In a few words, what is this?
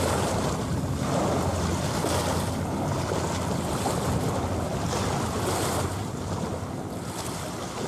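waves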